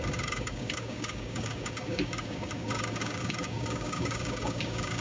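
Car driving on a rain-wet road, heard from inside the cabin: steady engine hum and tyre hiss, with scattered small ticks.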